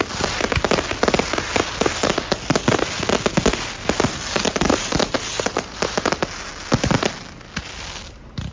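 Aerial fireworks crackling: a dense, rapid run of small sharp pops that thins out after about seven seconds, leaving a few last pops near the end.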